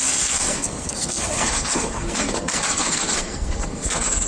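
Birds calling, with a brief hiss at the start and a quick run of short clicks and rustles about two seconds in.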